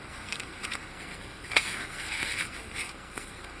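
Tea-dyed paper rustling and sliding as cards and an envelope are handled in a handmade journal. A sharp tick a little under two seconds in is the loudest sound, with a brief crinkle after it and another tick near the end.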